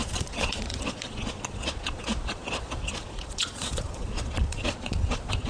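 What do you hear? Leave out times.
Close-miked biting and chewing of crisp raw cabbage leaves and spicy rice-noodle salad: a run of sharp crunches with chewing between them.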